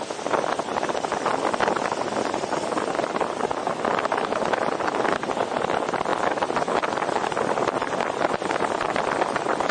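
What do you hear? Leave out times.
Wind buffeting a roof-mounted camera's microphone on a moving car, mixed with tyre and road noise.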